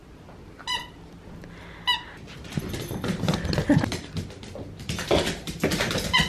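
A dog's squeaky toy squeaks twice in short pulsed squeaks, then dog claws skitter and knock on a hardwood floor while dogs play, with thumps and another squeak near the end.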